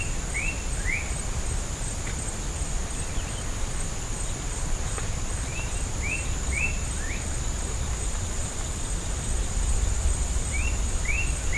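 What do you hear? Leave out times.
Outdoor ambience dominated by a steady, high-pitched insect drone.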